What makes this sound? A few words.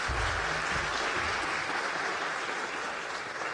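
audience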